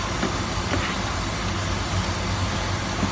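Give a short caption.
Steady hiss of chicken, corn and bell pepper cooking in a saute pan, with a few light clicks of the spatula against the pan.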